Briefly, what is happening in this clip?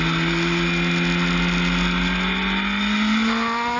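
Honda 1000 cc inline-four superbike engine at full race pace, heard onboard with wind noise.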